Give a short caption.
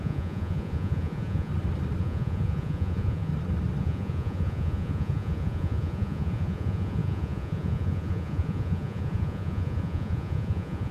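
Diesel engines of parked coaches idling: a steady low rumble, left running while the coaches stand still.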